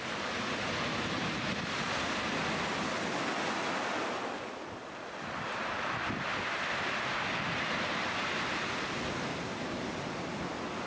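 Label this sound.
sea waves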